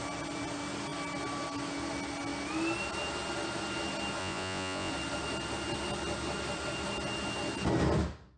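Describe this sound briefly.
Electric drill with a half-inch bit boring a hole through a C3 Corvette's fiberglass rear deck.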